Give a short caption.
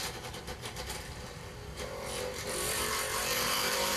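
Small electric motor spinning an aluminium flywheel on a freely rotating wooden platform.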